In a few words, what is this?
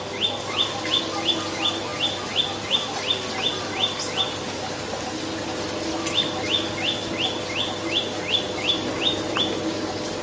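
bird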